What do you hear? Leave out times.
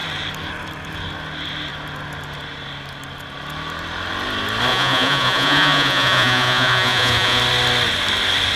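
Honda TRX450R ATV's single-cylinder four-stroke engine running under way.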